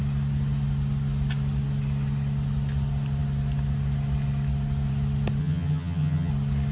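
Steady low machine hum of shop equipment, with a couple of faint light clicks as small brass air fittings are threaded into a transmission shift knob by hand.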